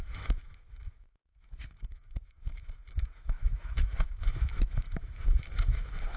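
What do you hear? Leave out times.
Handling noise from a GoPro on a running dog's harness: rumbling wind on the microphone with scraping and knocking as fur and straps rub against the camera housing.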